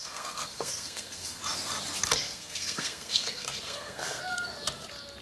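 Kitchen knife scraping the seeds out of split vanilla pods on a wooden cutting board, in faint, scratchy strokes.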